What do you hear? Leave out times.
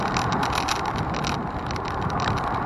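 Road noise with wind on the microphone, as while travelling along a road.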